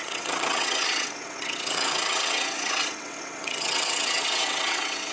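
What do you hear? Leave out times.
A skew chisel cuts a freshly cut green apple branch spinning on a wood lathe, with the lathe's steady hum underneath.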